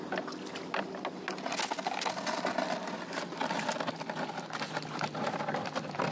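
Irregular wooden knocks and clatter from paddles against the hull of a wooden outrigger canoe as it is paddled.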